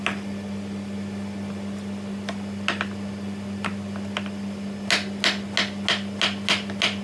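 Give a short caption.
Stainless-steel kitchen knife slicing vegetables on a cutting board.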